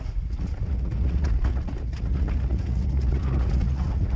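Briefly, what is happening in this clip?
YT Capra enduro mountain bike descending a rocky dirt trail at speed: continuous irregular rattling and knocking from the bike and its tyres hitting rocks and roots, over a low wind rumble.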